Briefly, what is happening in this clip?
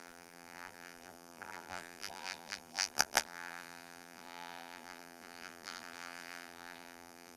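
Pages of a paper recipe booklet being handled and turned.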